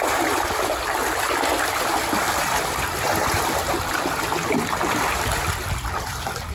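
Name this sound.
fish splashing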